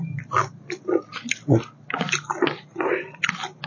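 A person chewing a mouthful of pork curry and rice, with wet chewing and lip smacking in a quick, irregular run of smacks and clicks.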